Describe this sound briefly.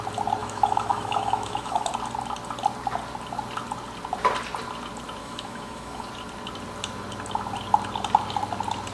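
Famiworths single-serve coffee maker brewing on its bold setting.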